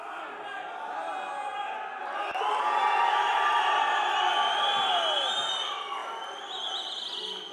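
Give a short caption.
Audience shouting and cheering for bodybuilders posing on stage, many voices overlapping, with two louder swells.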